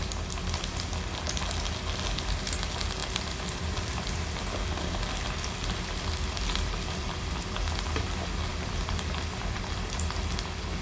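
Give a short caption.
Battered sweet potato slices frying in hot oil in a deep pan.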